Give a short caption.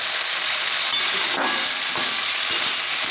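Freshly added chopped bottle-gourd stems and leaves sizzling steadily in hot mustard oil in a steel wok, with a few knocks of a spatula stirring them.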